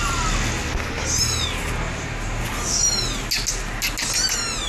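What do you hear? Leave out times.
Kittens mewing.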